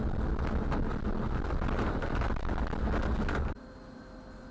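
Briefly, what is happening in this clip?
Road and drive noise from a moving car, heavy and low and loud, heard from inside a dashcam vehicle.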